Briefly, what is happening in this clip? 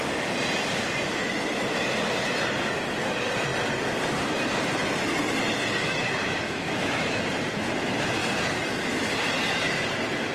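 Double-stack intermodal container train rolling past, its steel wheels clacking and rumbling on the rails in a steady, loud run of passing cars.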